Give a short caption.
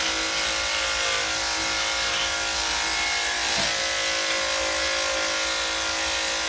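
Electric dog-grooming clippers with a #5 blade running steadily, a motor hum as they cut through a dog's coat.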